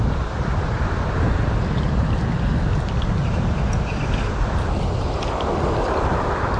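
Strong wind buffeting the microphone, a loud, gusty rumble with the sea underneath.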